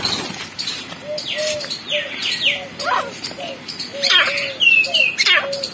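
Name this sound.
francolin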